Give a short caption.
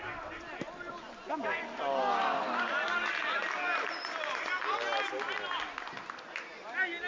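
Players and spectators shouting and calling across a football pitch, several voices overlapping, with scattered short knocks.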